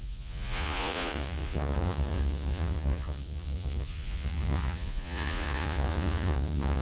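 Wind buffeting the microphone: a loud, uneven low rumble with a rushing noise that swells and drops in gusts.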